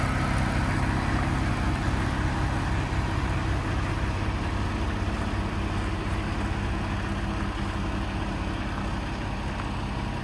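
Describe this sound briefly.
Heavy-truck diesel engine, the PACCAR MX-13 of a 2018 Kenworth T680, idling steadily.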